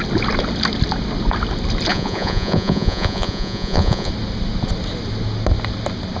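Kayak being paddled: small drips and splashes of water from the paddle, with three sharper knocks, the loudest about three and a half seconds in.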